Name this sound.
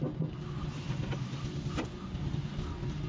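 metal clinks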